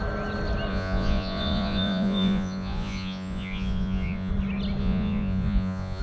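Distant electric RC plane's brushless motor and 12x10 propeller, a steady hum that drops away just before the end, with birds chirping over it.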